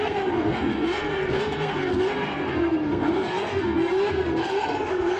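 Car engine revving hard through a tyre burnout, with wheelspin noise. The pitch dips and climbs again about twice a second as the throttle is worked.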